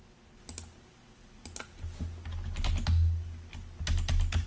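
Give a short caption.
Typing on a computer keyboard: a few scattered keystrokes.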